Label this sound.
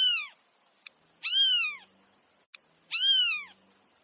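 kitten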